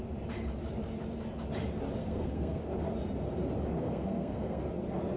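A 1972 Mk 2 Stock London Underground train running through a deep tube tunnel, heard from inside the carriage. A steady low rumble of wheels and running gear, with a few faint clicks, grows slightly louder as it goes.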